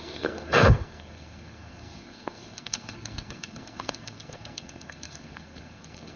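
A brief loud muffled burst about half a second in, then a run of faint small clicks, several a second, from an iPad's LCD panel and flex cable being handled against the opened tablet's frame.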